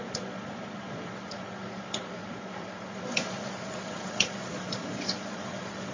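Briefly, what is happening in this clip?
Hot oil in a steel kadai crackling faintly, with scattered sharp pops, as a batter-coated pumpkin flower goes in to deep-fry, over a low steady hum.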